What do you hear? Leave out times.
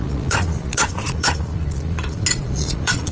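Farrier's hammer driving nails through a new steel horseshoe into a horse's hoof.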